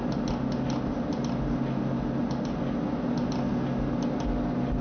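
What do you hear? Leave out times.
Computer mouse button clicking, scattered single and double clicks, over a steady low hum.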